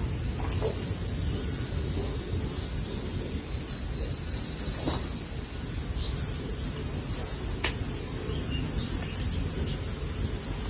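Steady high-pitched insect trill, with a low steady rumble underneath and a couple of faint clicks.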